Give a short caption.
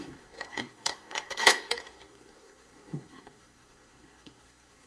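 The brass latch of a small cedar chest being undone and the wooden lid lifted open.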